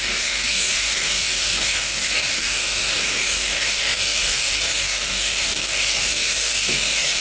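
Double cream sizzling steadily in a hot frying pan of peppercorn and brandy pan juices, just poured in and being stirred with a wooden spoon.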